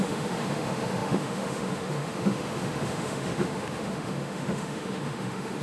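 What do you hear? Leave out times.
Suzuki Jimny heard from inside the cab while driving on wet roads in heavy rain: steady engine and road noise, with the engine note rising as it pulls through the gears.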